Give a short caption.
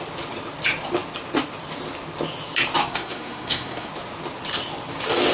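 Biting and chewing fresh pineapple flesh.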